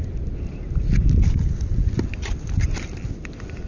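Footsteps on wet sand and shallow water, a run of soft, irregular steps, over a low rumble on the phone's microphone.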